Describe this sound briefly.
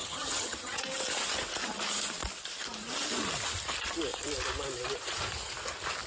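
Dry leaf litter and twigs crunching and crackling irregularly as people move through dry brush.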